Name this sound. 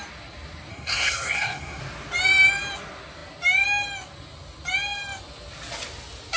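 cat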